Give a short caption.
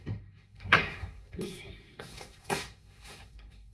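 A wooden wardrobe door being handled.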